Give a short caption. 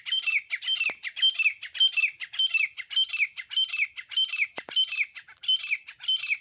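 Grey francolin (desi teetar) calling.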